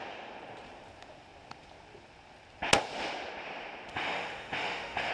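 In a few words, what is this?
gunshot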